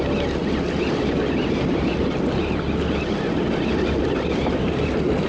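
Steady wind noise on the microphone at sea, over the low steady drone of a boat and the wash of water.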